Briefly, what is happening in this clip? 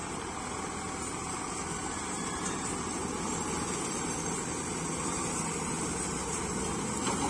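SAME Greaves 503 tractor's diesel engine running under load while its rear-mounted sugarcane trash cutter shreds dry cane leaves. The sound is steady and grows louder as the tractor comes close.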